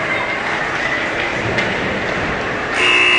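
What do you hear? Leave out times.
Ice rink ambience during a youth hockey game: a steady wash of noise with distant voices and a few light stick clicks.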